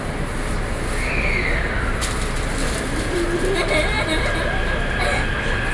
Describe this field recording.
from Zhongshan Elementary School Station to Zhongxiao Xinsheng Station, Sony PCM D50 + Soundman OKM II